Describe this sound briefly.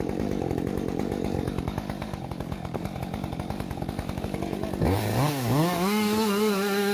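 Husqvarna chainsaw cutting through a maple log, its engine revving up and sagging again and again as the chain bites the wood.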